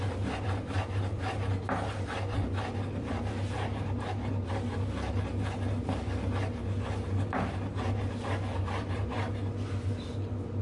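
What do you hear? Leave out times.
Kitchen knife slicing tomatoes on a wooden chopping board with a light back-and-forth sawing motion. The blade rasps against the board in rapid, even strokes, with four sharper knocks of the knife on the board.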